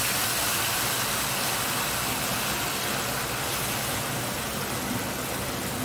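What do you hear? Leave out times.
Wet green mint-and-cashew puree sizzling in hot oil in a stainless steel tri-ply kadai, a dense hiss that slowly dies down as it is stirred with a silicone spatula.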